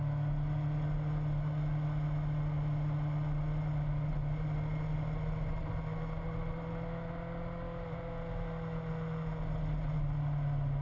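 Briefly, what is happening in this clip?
Motorcycle engine running at steady road speed over a rush of wind and tyre noise.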